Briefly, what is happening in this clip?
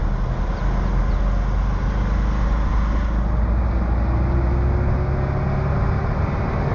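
Car engine running and tyre-and-road noise while driving.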